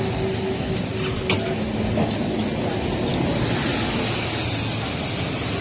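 Green tram standing at a stop, its steady machine hum running under busy street noise, with one sharp click about a second in.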